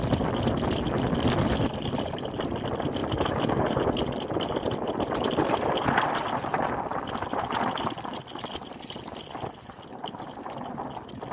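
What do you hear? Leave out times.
Bicycle riding along a dirt trail.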